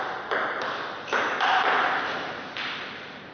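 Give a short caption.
A table tennis ball being struck by rackets and bouncing on the table in several fast rallies: quick runs of sharp clicks, with short pauses between points.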